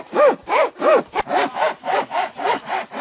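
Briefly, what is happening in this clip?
Two-person crosscut saw cutting through a dead, weathered log: rhythmic push-pull strokes with the blade ringing on each pass.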